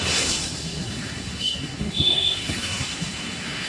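Road traffic: motorcycles and scooters passing close by on a highway, the engine and tyre noise swelling as each goes past, with a couple of brief high chirps about two seconds in.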